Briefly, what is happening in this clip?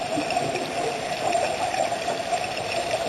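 Underwater sound of a scuba dive: a steady muffled water hum.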